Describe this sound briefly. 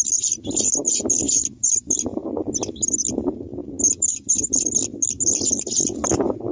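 African pipit nestlings begging.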